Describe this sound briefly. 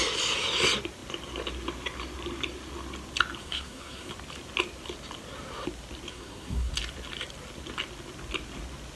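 Close-miked chewing and wet mouth sounds of a person eating a seafood boil in sauce, with many sharp wet clicks and smacks.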